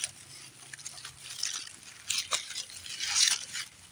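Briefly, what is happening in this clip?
Leaves and stems of dense berry bushes rustling and brushing in short, irregular bursts.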